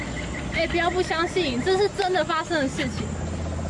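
A high-pitched voice speaking indistinctly from about a second in, over a steady background of crickets.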